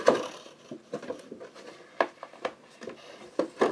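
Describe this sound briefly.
Hands handling figure packaging: irregular clicks, taps and rustles of paper and packing as a piece of the box is taken out and a paper insert is pulled at.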